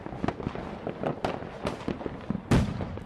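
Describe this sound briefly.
Fireworks display: a continuous barrage of rocket and aerial-shell bangs and crackling.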